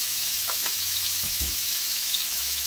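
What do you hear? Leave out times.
Impossible plant-based ground meat and chopped onions sizzling steadily in oil in a cast-iron skillet. A few light clicks sound over the sizzle.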